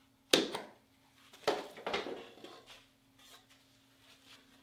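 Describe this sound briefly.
Hand-tool work on a walnut piece at a workbench: a couple of wooden knocks.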